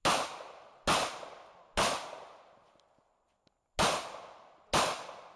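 Semi-automatic pistol fired six times in two strings of three, shots about a second apart with a two-second pause between the strings, the last right at the end. Each shot is sharp and trails off in a long echo.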